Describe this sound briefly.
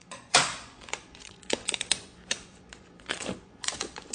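Clear plastic tub's snap-on lid being pried open by hand: a string of sharp plastic clicks and crackles as the rim is worked loose.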